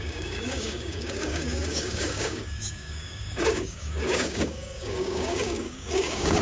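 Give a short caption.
Small electric motor and drivetrain of an Axial SCX10 III RC rock crawler whirring as it crawls over rocks.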